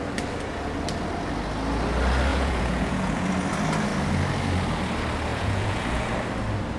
Rue Lanne, Saint-Denis, France - Intersection of R. Legion dhonneur + R. Lanne
This recording is one of a series of recording, mapping the changing soundscape around St Denis (Recorded with the on-board microphones of a Tascam DR-40).